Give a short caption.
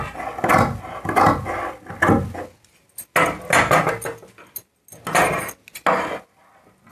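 Large tailoring shears cutting through layered blouse cloth and lining on a wooden table: runs of quick, crisp cuts.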